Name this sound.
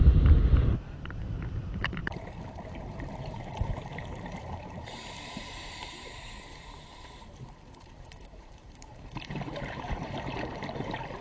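scuba bubbles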